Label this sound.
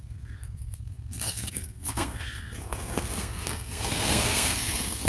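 plastic sack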